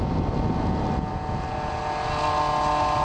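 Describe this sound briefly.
Wind rushing over the onboard camera of an Airfield Extreme Surfer 2400mm RC glider in flight, with the steady whine of its electric motor and propeller.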